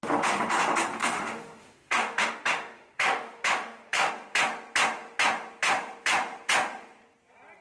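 Small hammer striking a large pane of tempered glass lying flat on the floor: a quick flurry of knocks, then about a dozen sharp, ringing knocks, roughly two a second. The pane does not shatter.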